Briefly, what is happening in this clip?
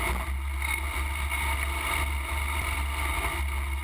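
Pro-Mod racing lawn tractor's engine running loud and steady at speed, heard up close from a camera mounted on the machine, over a heavy low rumble.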